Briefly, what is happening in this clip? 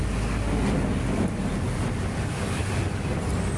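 Engine and road noise heard from inside a moving minibus (marshrutka).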